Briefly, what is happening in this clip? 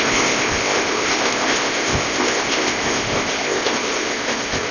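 Steady heavy rain hissing down.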